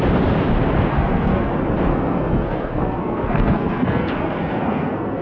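Whitewater rapids rushing steadily, with a brief sharp click about three and a half seconds in.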